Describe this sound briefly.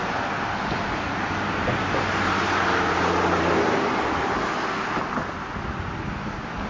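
Vehicles passing close by in waves, a dense rushing noise that swells and fades several times, with a low engine hum in some of the passes.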